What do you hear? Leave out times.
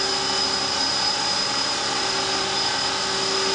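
Electric CopterX 450 Pro RC helicopter spooling up.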